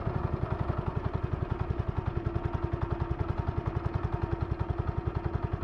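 Small fishing boat's motor running steadily with a fast, even throb; a steady hum joins in about two and a half seconds in.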